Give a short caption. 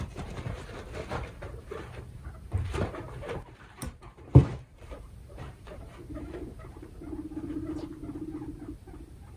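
Two guinea pigs fighting for dominance: scrabbling, pattering feet and quick clicks.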